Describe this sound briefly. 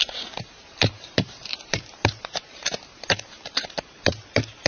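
A metal rod tapping and scraping against wet gravel and rock, giving sharp clicks in quick runs.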